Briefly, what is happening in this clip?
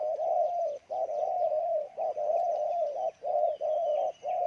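Spotted dove bow-cooing hard.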